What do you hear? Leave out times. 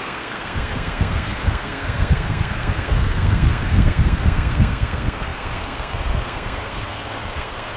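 Floodwater running and spilling over a road edge, a steady hiss of moving water.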